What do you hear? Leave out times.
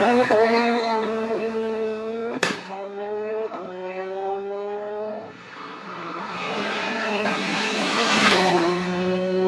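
Turbocharged 2.0 TFSI four-cylinder of a 600 hp VW Golf Mk2 hillclimb car accelerating hard, its revs climbing in several pulls through the gears.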